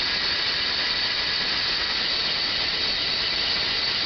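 Steady high hiss and whir of the small electric motors and plastic gearing of a remote-controlled LEGO Technic telehandler model as it lowers its fork boom.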